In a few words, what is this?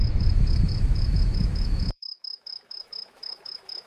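cricket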